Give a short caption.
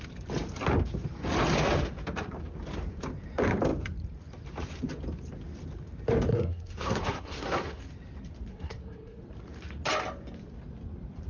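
Hands rummaging through a wheeled bin full of cardboard boxes, paper bags and plastic packaging: irregular rustling and crackling with frequent sharp knocks as the contents are shifted.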